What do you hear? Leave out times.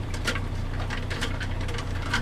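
A spoon stirring an iced mocha in a clear plastic tumbler, with irregular clicks and rattles as it knocks against the coffee ice cubes and the cup wall. A steady low hum runs underneath.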